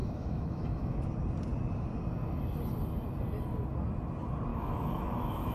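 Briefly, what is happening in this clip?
Cabin noise inside an N700 series Shinkansen: the steady rumble of wheels and running gear on the track.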